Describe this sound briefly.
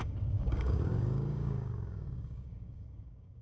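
2017 Harley-Davidson Road King's Milwaukee-Eight V-twin with RCX slip-on mufflers idling with a steady low rumble.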